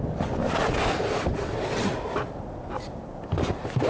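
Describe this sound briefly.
Cardboard product box being handled and turned over in the hands: rubbing and scuffing of the card.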